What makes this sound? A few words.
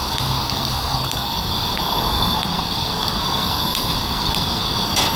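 campfire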